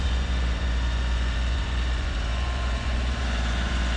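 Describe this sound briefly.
Tractor engine running steadily at constant speed.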